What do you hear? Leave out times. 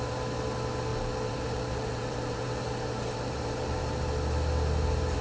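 Steady electrical hum and hiss.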